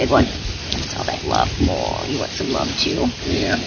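Piglets giving a run of short, low grunts.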